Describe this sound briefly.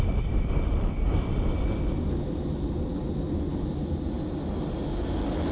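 Lockheed U-2's jet engine heard with heavy wind rumble on the microphone.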